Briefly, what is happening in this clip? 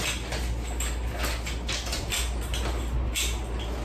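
Paper instruction manual being handled and leafed through: soft rustles and small clicks of the pages, irregular and scattered, over a steady low hum.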